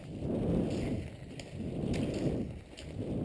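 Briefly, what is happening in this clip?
Cross-country skis hissing and scraping over groomed snow as a dog pulls the skier off, with sharp clicks from the poles.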